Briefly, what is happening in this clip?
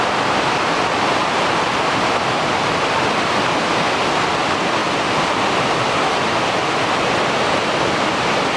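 Rushing water of a rocky river running through rapids over boulders, a steady loud rush.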